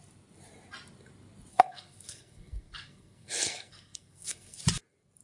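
A finger tapping and handling a smartphone lying on a hard tabletop: a few light clicks and knocks, the two sharpest at the start and about two seconds in with a short ring, and a brief rustle in between.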